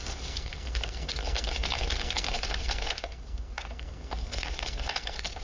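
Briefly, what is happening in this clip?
Screwdriver turning screws in the housing of a 1950s Wahl barber hair clipper while it is handled, giving irregular small metal-on-metal clicks and scrapes, with a steady low hum underneath.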